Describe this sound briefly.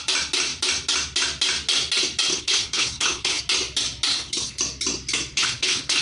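Eggs being beaten by hand in a bowl.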